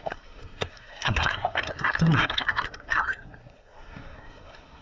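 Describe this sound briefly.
Water sloshing, gurgling and splashing in irregular bursts, with many sharp splashes.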